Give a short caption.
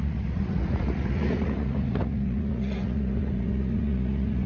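The 5.9-litre V8 of a Jeep Grand Cherokee ZJ with bolt-on mods, cruising, heard from inside the cabin with road noise.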